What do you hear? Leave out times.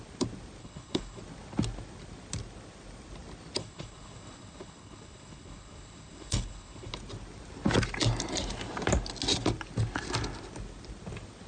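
Scattered small clicks and rattles of the metal-and-plastic tape mechanism of a Sony TCM-450 cassette recorder being handled and fitted back together.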